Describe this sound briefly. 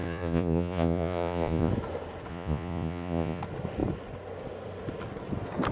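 Skateboard wheels rolling on the concrete of a skatepark bowl in a steady rumble, with a few sharp clacks of the board.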